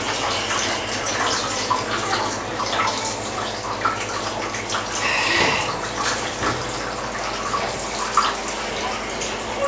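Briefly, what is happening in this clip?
Whey trickling and splashing as fresh sheep's-milk curd is squeezed by hand into plastic cheese moulds, with occasional sharp knocks of hands and moulds on the table.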